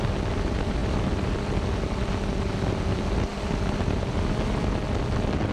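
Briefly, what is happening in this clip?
Xiro Xplorer G quadcopter's electric motors and propellers humming steadily in flight, picked up by its onboard camera.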